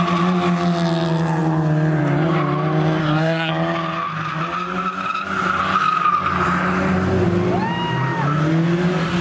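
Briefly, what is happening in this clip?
Nissan 350Z's 3.5-litre V6 revving hard, the revs repeatedly climbing and falling as the car is drifted, over a continuous screech of sliding tyres.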